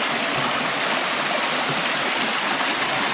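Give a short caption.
Steady rush of water from a small rocky mountain stream and a thin waterfall pouring down a rock face into a pool.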